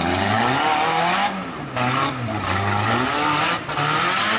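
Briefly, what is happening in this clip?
Off-road competition 4x4's engine revving up and falling back again and again as it crawls up a steep rock gully.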